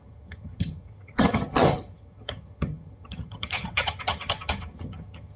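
Bar clamps being handled on a wooden workbench: plastic and metal clacking, with a loud double clatter about one and a half seconds in as a clamp is set down, then a quick run of small clicks from the clamp's jaws and handle.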